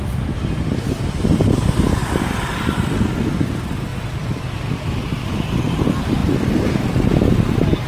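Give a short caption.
Street traffic heard from a moving motorbike: a steady low rumble of engines and wind on the microphone, with indistinct voices now and then.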